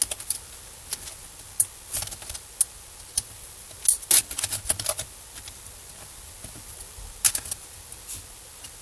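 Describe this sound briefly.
Irregular clicks, taps and small clatters of a screwdriver and hands working on an Acer Aspire V3-771G laptop's opened underside.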